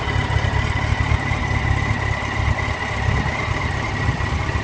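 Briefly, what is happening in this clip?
Yamaha FZ1 Fazer's inline-four engine idling steadily, with a thin high whine held over the low rumble.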